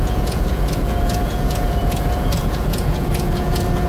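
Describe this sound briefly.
Belt-driven Continental cotton gin machinery running.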